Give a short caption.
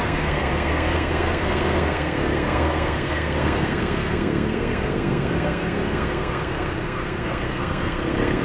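Yamaha dirt bike engine under way, its pitch rising and falling again and again as it is revved and accelerated, over a steady low rumble.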